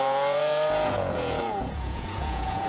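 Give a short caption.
Lamborghini V12 engine heard from inside the cabin under hard driving.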